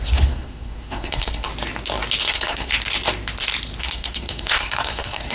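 Foil wrapper of a Pokémon booster pack crinkling as it is opened: many quick crackles that begin about half a second in.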